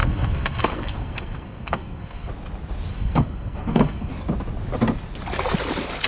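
Musky splashing in a landing net as it is scooped up beside the boat, with a bigger burst of splashing about five and a half seconds in. Wind rumbles on the microphone underneath.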